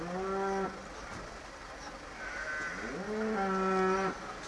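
Two low, steady bleats from penned sheep and goats: a short one right at the start and a longer one about three seconds in, each sliding quickly up in pitch and then holding level before stopping abruptly.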